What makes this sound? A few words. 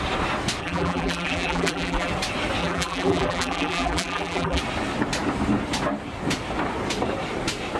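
steam train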